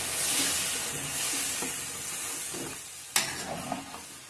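Yogurt and gram-flour batter sizzling as it is poured into a hot kadhai of fried carrots and stirred with a metal spatula; the sizzle fades away, and there is one sharp click a little past three seconds in.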